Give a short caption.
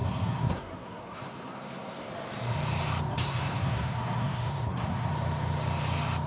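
Airbrush spraying paint onto a fishing lure.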